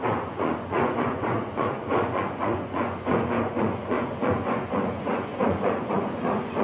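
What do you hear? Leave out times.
Restored 1897 Baldwin compound steam cog locomotive No. 4 hissing steam.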